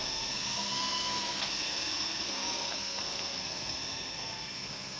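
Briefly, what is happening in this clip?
Flying Gadgets T43 coaxial remote-control helicopter in flight: a steady high-pitched whine of its small electric motors and geared co-axial rotors, the pitch wavering up and down as the throttle changes.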